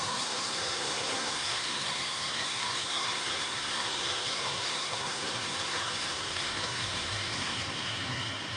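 Bandsaw fitted with an Axcaliber GT ground-tooth blade ripping through a block of timber, a steady running and cutting noise with a faint high whine. It cuts off suddenly near the end.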